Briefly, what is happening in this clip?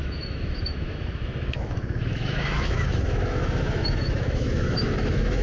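City street traffic noise: a steady hum of passing vehicles, with one vehicle going by close.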